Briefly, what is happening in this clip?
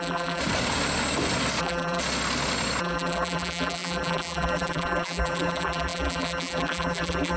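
Garbage truck running at the curb during yard-waste pickup.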